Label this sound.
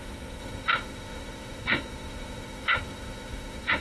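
clock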